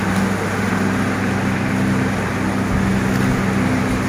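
Steady low background hum and hiss with no distinct events: room tone.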